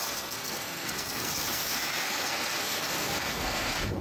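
Typhoon eyewall wind with driving rain: a loud, steady rushing noise with no pauses, shifting to a deeper rumble near the end.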